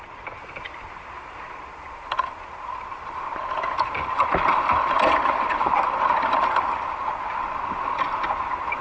8 bamboos sampled in a wild stand of giant bamboo...coastal sea breeze influence under...flanked by heavy industry tourism roading infrastructure customary to contemporary Korea
대한민국